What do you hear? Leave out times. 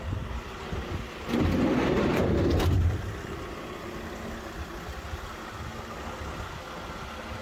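Thermo King refrigeration unit's evaporator fan blowing steadily inside the van's insulated cargo box, over the steady hum of an idling engine.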